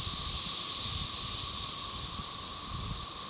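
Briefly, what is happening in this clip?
Chorus of 13-year periodical cicadas, Magicicada tredecassini.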